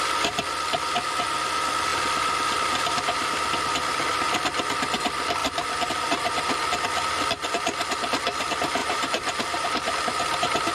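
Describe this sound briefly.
RC scale construction machinery running: a steady high whine from small electric motors and a hydraulic pump, with a fast fine rattle under it, as the RC hydraulic excavator works its arm and bucket.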